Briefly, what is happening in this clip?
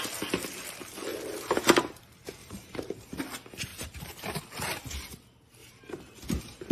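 Cardboard box and plastic wrapping being handled.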